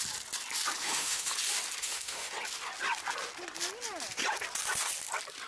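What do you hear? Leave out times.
A Cane Corso whining faintly a few times in short rising-and-falling whines, over steady scuffing and crunching on gravel and grass.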